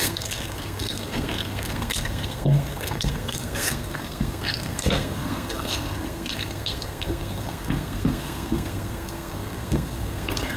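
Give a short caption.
A person chewing a mouthful of spaghetti bolognese.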